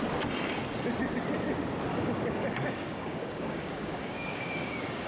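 River rapids rushing and splashing around an inflatable kayak as it is paddled downstream, with two sharp knocks, about half a second and nearly three seconds in.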